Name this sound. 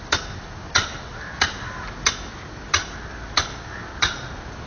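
stone axe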